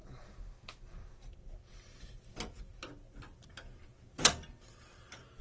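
Small clicks and taps of a flathead screwdriver working a wire connector off an air conditioner's control switch, with one louder sharp click about four and a half seconds in and a dull thump just before the end.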